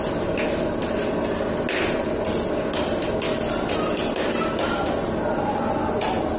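A string of light, sharp clicks and taps as hands press and roll soft stuffed semolina dough balls. The loudest click comes about one and a half seconds in, followed by a quick run of smaller ones.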